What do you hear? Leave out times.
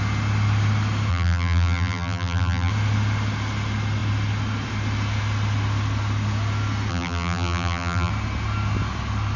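XCMG motor grader's diesel engine running steadily under load with a deep drone.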